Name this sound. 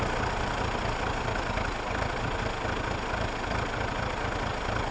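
tractor engine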